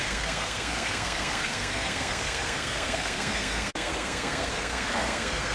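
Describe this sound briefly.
Steady rushing hiss, like falling water or spray, with no distinct events.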